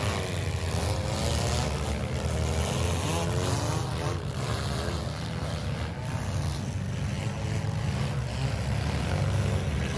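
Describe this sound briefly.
Several compact demolition derby cars' engines running and revving hard at once, their pitches rising and falling over one another, with scattered metal crashes and bangs as the cars hit each other.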